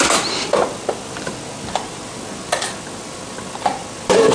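Computer keyboard and mouse clicking: scattered single key and button clicks, with a louder clack near the end.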